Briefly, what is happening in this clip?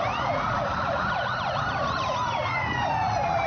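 Police motorcycle sirens sounding together.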